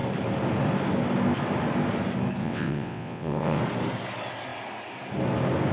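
Electric demolition hammer running loudly against a tiled bathroom wall, breaking off tiles and plaster, its motor hum dipping briefly a few times as the tool is eased off and pressed in again.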